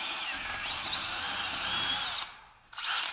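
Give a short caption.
Craftsman cordless hammer drill boring a twist bit into a clamped metal plate.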